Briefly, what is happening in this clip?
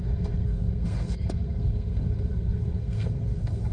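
A steady low mechanical rumble with a faint hum, with a few short sharp metal clicks as a serpentine belt tensioner is levered to slip the belt over an idler pulley.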